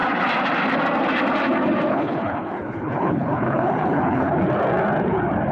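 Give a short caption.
Loud jet noise from a Eurofighter Typhoon's twin EJ200 turbofan engines as the fighter flies a display manoeuvre overhead.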